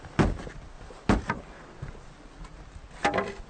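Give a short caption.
A wooden support post knocked into position: four hard knocks in two pairs, each with a short wooden ringing.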